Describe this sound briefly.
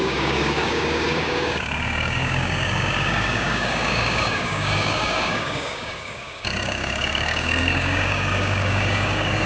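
Kubota M6040 tractor's diesel engine working under load in deep mud, its pitch rising and falling as it is revved to drive the bogged tractor out.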